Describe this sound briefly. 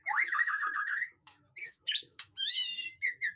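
White-rumped shama (murai batu) singing loud, varied phrases of whistles, chatters and fast rattling notes, with short breaks between phrases.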